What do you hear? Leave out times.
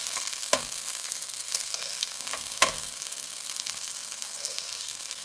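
Chicken breasts frying in hot oil in a pan: a steady sizzle with scattered sharp clicks and pops.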